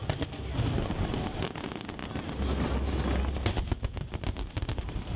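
Aerial firework shells bursting overhead: a quick, uneven series of bangs and crackles over a low, rumbling boom.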